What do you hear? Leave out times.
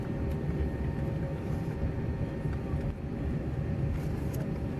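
Cabin noise of an Airbus A320 taxiing, heard from a window seat.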